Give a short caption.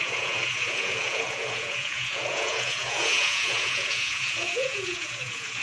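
Tomato-onion masala with canned tuna sizzling in a frying pan while a wooden spatula stirs it.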